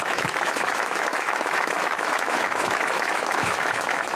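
An outdoor audience applauding steadily with dense hand-clapping, welcoming a speaker to the microphone.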